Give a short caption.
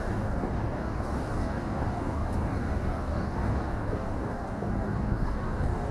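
Steady city-street traffic noise, with the engine of a single-decker city bus running close by.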